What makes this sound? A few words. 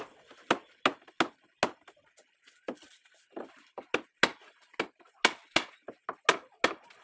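hammer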